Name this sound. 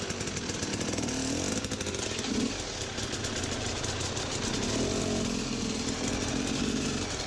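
motorcycle engine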